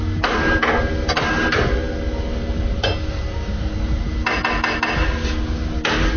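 A hammer tapping on a car's steel body panel: sharp metallic taps in irregular groups, each with a brief ring, with a quick run of several taps near the end.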